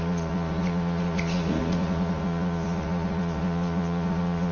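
Steady electrical hum with a ladder of evenly spaced overtones, unchanging in level, over faint hiss, with a few faint clicks behind it.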